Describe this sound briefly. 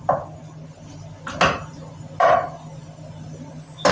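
A cooking utensil knocking and scraping against a pan as pasta is stirred on the stove.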